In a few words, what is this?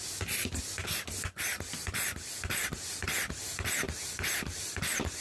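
air pump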